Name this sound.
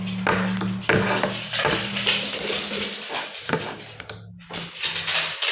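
clatter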